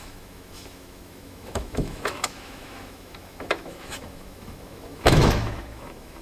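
Van side door being shut: a few light clicks and knocks, then one loud slam about five seconds in.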